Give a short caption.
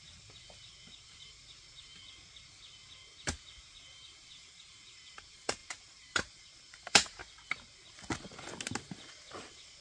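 Outdoor rural ambience.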